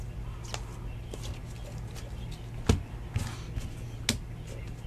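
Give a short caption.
Rigid plastic top-loader card holders clicking against each other and against the table as a stack of cards is handled and set down: a few sharp, separate clicks.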